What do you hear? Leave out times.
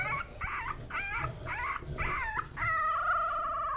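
Young English bulldog puppy crying.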